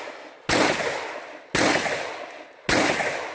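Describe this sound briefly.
Ekol Aras Magnum blank-firing pistol shooting blank cartridges.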